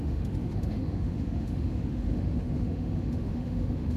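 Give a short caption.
Steady cabin rumble inside an Airbus A320neo (A320-251N, CFM LEAP-1A engines) on approach: engine and airflow noise heard from a window seat by the wing, with a faint steady hum running through it.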